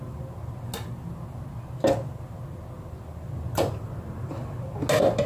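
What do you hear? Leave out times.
A knife clinking and tapping on a ceramic plate while a steamed tomato is peeled and handled: a few separate sharp clinks.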